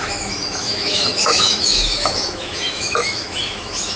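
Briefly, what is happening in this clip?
Slotted spoon stirring chopped vegetables and shredded chicken in a nonstick pan, with four sharp knocks of the spoon against the pan. Faint high chirping runs underneath.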